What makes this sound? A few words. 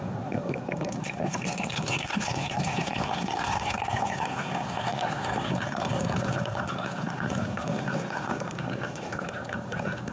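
pouring water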